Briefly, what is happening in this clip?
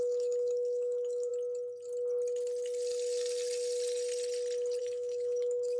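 A frosted quartz crystal singing bowl sounds one steady pure tone, kept going by a mallet at its rim.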